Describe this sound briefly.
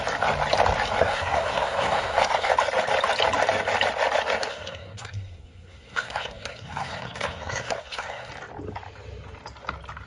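Water sloshing and swishing as a plastic gold pan of river gravel is shaken and swirled under water in a tub, washing off the lighter sand and mud to work down to the black sands.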